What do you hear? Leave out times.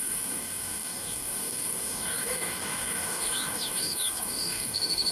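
Forest ambience: a steady high insect hiss with scattered bird chirps and trills.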